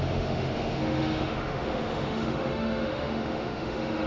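Handheld deep-tissue percussion massage gun running on its third and fastest speed setting, its motor giving a steady, even buzzing hum.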